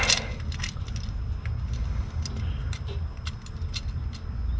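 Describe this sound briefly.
Light metallic clinks and clicks at irregular intervals as a metal sway-bar bushing clamp is handled and worked into place against the car's rear beam, over a low steady background hum.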